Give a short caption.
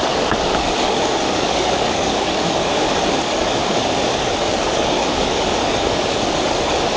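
Creek water rushing over shallow rapids, a steady hiss, with a few sharp clicks and knocks scattered through it.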